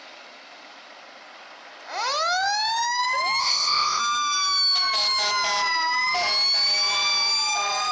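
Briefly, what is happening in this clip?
Fire trucks leaving on an emergency call: a truck engine running.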